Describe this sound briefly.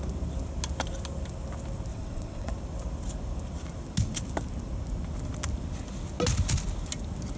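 Wooden sticks of a handmade hemlock bucksaw frame clicking and knocking together as they are handled in gloved hands.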